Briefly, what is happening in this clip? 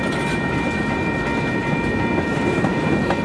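Freight cars rolling past at trackside.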